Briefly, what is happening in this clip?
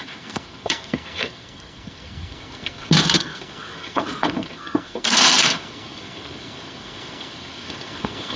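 Metal skewers and raw food handled on a steel platter: scattered clicks and knocks.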